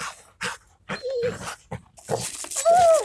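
Two Rottweilers licking and gnawing at a slab of ice, making scattered sharp scraping clicks. A short, arched whine about two and a half seconds in is the loudest sound.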